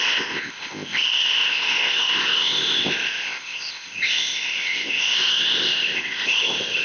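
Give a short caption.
Warthog squealing in distress while a leopard holds it: shrill, harsh squeals in long bouts.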